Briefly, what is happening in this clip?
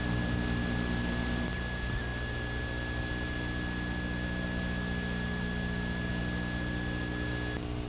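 Steady electrical hum and hiss from a blank stretch of videotape playing back.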